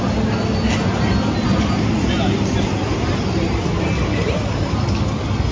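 Night street ambience: a steady low rumble of passing road traffic, with snatches of passersby's voices.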